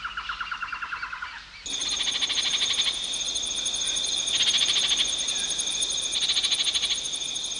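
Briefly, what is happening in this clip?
Night-forest ambience of chirring calls.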